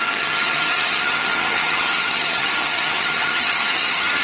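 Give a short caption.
Rolls-Royce RB211-524GT turbofan on a Boeing 747-400 running steadily at high power during a ground engine run: a loud, even rushing noise with a steady whine over it.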